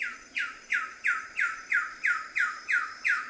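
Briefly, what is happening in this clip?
Wilson's bird-of-paradise singing.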